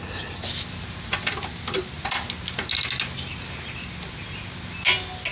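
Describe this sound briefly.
Ratcheting torque wrench tightening a valve rocker-arm lock nut: faint scattered ticks.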